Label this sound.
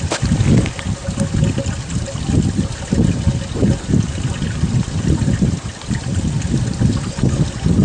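footsteps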